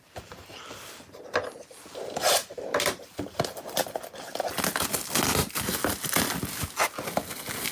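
Clear plastic shrink wrap on a sealed trading-card hobby box being torn and crinkled, in irregular crackles that get louder about halfway through.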